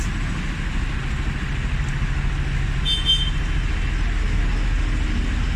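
Steady rumble of road traffic from a busy main road, with a short high-pitched tone about three seconds in.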